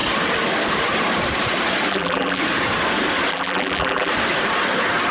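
Ride-on miniature railway train, a model of a BR class 37 locomotive, running along the track: a steady, loud rumble of wheels on rail and the locomotive, heard from aboard the train.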